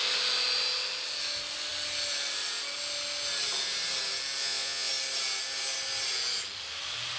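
Cordless angle grinder cutting into a steel pipe: a steady abrasive hiss over a motor whine that wavers slightly as the disc bites. The hiss eases near the end.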